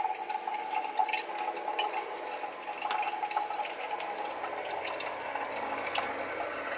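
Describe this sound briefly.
Filtered creek water trickling from a hanging homemade bottle filter into a metal cup, filling it.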